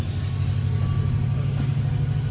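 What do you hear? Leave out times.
Class 68 diesel-electric locomotive's Caterpillar V16 engine working hard as it hauls the train, heard through an open carriage window.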